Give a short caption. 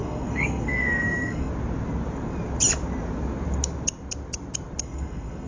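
Two short whistled notes.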